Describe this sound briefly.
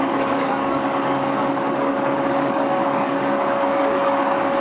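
Cabin of a JR E231 series electric train standing at a station.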